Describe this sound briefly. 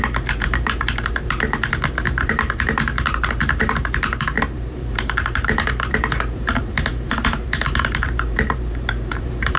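Fast touch-typing on an NK65 Entry Edition mechanical keyboard with Creampaca linear switches and Akko Neon double-shot keycaps: a quick, steady stream of key strikes with a few brief pauses.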